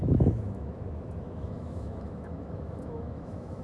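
Steady low rumble of a car driving, heard from inside the cabin, with a brief louder low rumble about half a second in.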